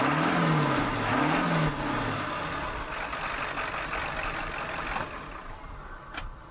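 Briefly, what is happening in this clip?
A 1995 Ford F-350's 7.3 L Powerstroke turbo-diesel V8 revving.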